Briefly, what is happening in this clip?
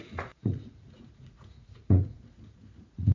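Grip tape being worked onto a wooden longboard deck.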